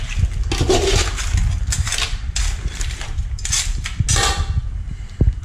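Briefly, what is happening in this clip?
A metal slotted spoon stirring cooked crab pieces in a large metal pot, scraping the pot's sides and clattering the shells in irregular strokes.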